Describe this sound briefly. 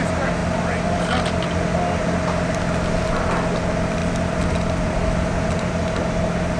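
A steady machine hum with a constant low tone and a higher held tone, running without change, with faint voices in the background.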